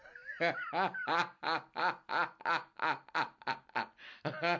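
Rhythmic laughter: a voice chuckling in short, evenly spaced 'ha' pulses, about three a second, starting about half a second in.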